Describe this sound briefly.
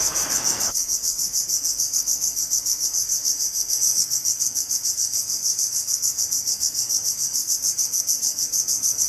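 Dense chorus of tropical insects: a loud, high-pitched, rapidly pulsing trill.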